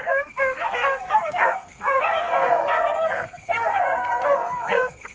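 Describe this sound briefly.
A pack of beagles baying as they run a rabbit's trail, many voices overlapping.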